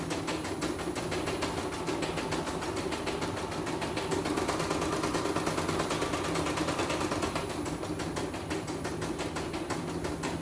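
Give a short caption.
Portable computerized embroidery machine stitching a design, its needle running at a rapid, steady rhythm over a constant motor hum.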